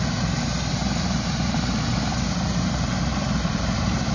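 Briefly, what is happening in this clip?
Medical helicopter running.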